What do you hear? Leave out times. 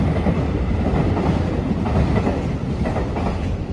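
A JR Freight container train hauled by an EF210 electric locomotive passes close by. The wheels rumble on the rails with a regular clickety-clack over the rail joints.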